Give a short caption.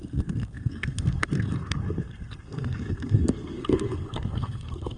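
Underwater sound from a submerged camera: low, churning water movement with scattered sharp clicks and crackles throughout.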